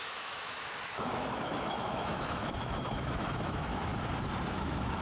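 Electric snow racer running fast on rink ice: its chain-driven rear wheel, studded with screws for traction, grinding across the ice as a steady rushing noise, which gets louder about a second in.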